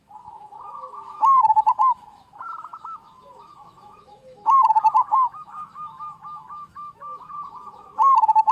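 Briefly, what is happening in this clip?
Zebra dove (perkutut) cooing: runs of rapid trilling notes.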